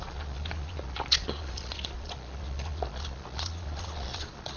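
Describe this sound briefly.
Close-miked chewing and biting of a person eating fried chicken and noodles by hand, with many small wet clicks and smacks of the mouth. A steady low hum runs underneath.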